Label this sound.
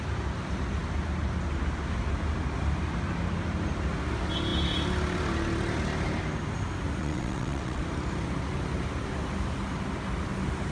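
airport noise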